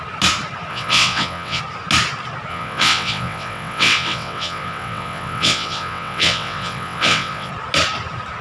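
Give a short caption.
A machete (bolo) hacking into a tree trunk.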